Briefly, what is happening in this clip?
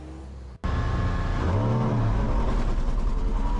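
Porsche Boxster S race car's 3.2-litre flat-six engine heard from inside the cabin, accelerating hard through the gears, its pitch climbing and dropping back at each upshift.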